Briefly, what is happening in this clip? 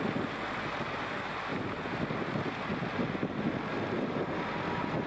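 Self-propelled sugar beet harvester at work, heard as a steady diesel engine drone mixed with the running of its lifting and cleaning gear.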